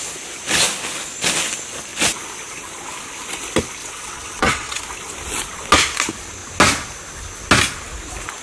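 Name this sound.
chopping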